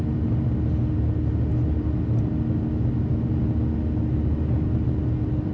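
Jet airliner engines heard from inside the cabin during the climb after takeoff: a loud, steady roar with a constant droning hum.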